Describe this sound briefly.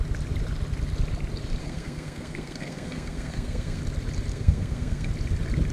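Wind buffeting the microphone as a steady, gusting low rumble.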